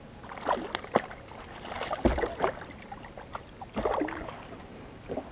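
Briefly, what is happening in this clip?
Water splashing in short, scattered bursts as a hooked fish thrashes at the surface beside a kayak hull, with light knocks of handling in the boat.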